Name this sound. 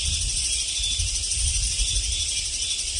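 cicadas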